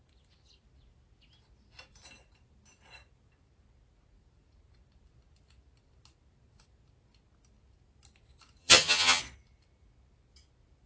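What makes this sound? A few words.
birds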